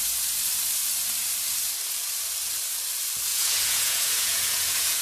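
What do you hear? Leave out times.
Carrots and tomatoes sizzling as they are stir-fried in a hot non-stick wok, stirred with a wooden spatula.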